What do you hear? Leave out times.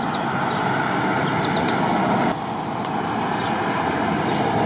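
Road traffic noise from a passing car.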